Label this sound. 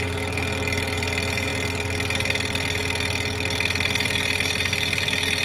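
milling machine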